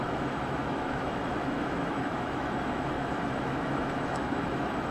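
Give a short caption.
Steady drone of a Pilatus PC-12's single Pratt & Whitney PT6A turboprop and propeller at low ground power, heard inside the cabin, with a thin, faint high whine over it.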